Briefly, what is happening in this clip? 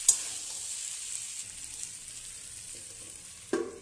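Potato and cauliflower pieces sizzling in hot oil and masala in a metal kadai while a metal spatula stirs and scrapes, with sharp clinks of the spatula against the pan.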